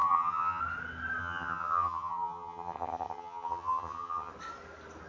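Emergency vehicle siren wailing, its pitch slowly rising and falling with a swing about every two seconds, fading slightly near the end.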